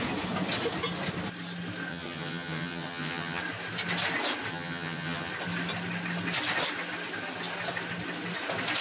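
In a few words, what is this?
power press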